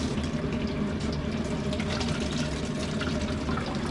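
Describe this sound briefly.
Broth streaming and dripping off a mesh strainer of boiled pork bones and cabbage back into a large steel pot. The strainer clinks against the pot now and then, over a steady low drone.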